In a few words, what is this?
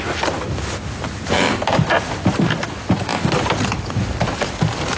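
footsteps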